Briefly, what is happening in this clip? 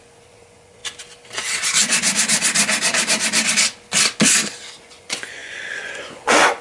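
150-grit sandpaper rubbed by hand along a hickory hammer handle in quick, even back-and-forth strokes, stripping the factory acrylic or polyurethane finish, which clogs the paper.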